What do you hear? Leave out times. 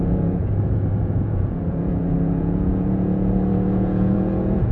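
Yamaha MT-10's crossplane inline-four engine pulling through the gears under way. Its pitch climbs in each gear and breaks off briefly at each quick upshift.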